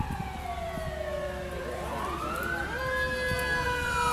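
Fire engine siren in a slow wail: the pitch sinks, climbs again about two seconds in and starts to fall near the end, and it grows louder toward the end. A second steady siren tone joins about three seconds in.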